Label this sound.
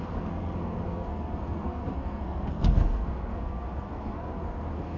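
car road noise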